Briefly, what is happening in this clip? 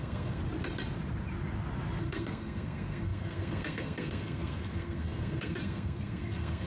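Double-stack container freight train rolling past: a continuous rumble of steel wheels on the rails.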